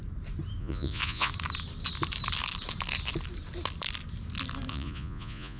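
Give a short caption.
Irregular crinkling and crackling clicks from a feathered cat teaser toy being waved and batted at by a cat.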